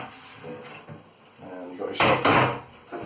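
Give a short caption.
Plastic clips on a DeWalt DCV582 wet and dry vacuum being unclipped and its motor head lifted off the tank.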